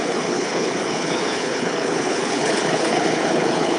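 Steady ambient background noise with no distinct event, and faint short high chirps right at the start and again about a second in.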